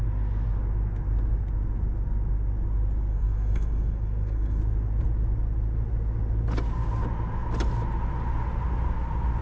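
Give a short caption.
A car driving, heard from the moving vehicle: a steady, heavy low rumble of engine and road noise.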